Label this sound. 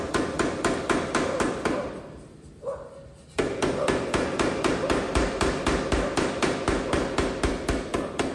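power hammer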